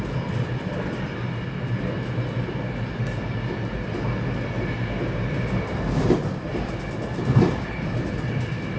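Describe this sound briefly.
Running noise inside a carriage of an X10 electric commuter train at speed.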